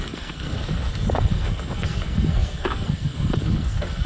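Footsteps of people walking on an asphalt road, a short click with each step, over a low rumble of wind on the microphone.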